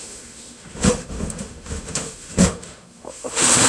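Glass reptile tank being handled: two sharp knocks, about a second in and again about a second and a half later, then a scraping rush near the end.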